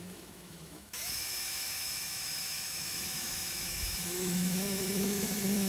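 Cordless drill with a wire wheel brush starting up about half a second in and running steadily with a high whine, scrubbing charcoal out of the burnt inside of a hollowed log. It gets louder from about three and a half seconds in.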